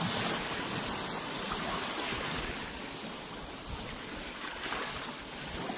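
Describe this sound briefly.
Small lake waves lapping and splashing against a rocky shore.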